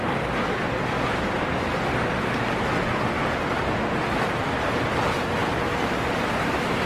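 Twin outboard motors on a center-console boat running steadily as it passes, mixed with the rush of its wake on the water and wind noise on the microphone.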